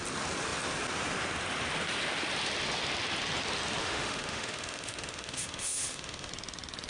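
Sea waves washing and breaking against a rock breakwater: a steady rushing wash that swells into a louder surge about one and a half to two and a half seconds in.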